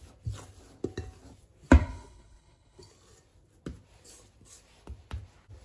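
Risen bread dough being tipped out of a stainless-steel bowl onto a countertop by hand: a string of soft thumps and knocks, with one sharp, loud knock about one and a half seconds in.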